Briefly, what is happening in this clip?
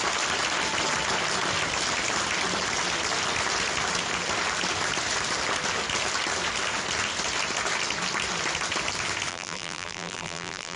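Concert audience applauding.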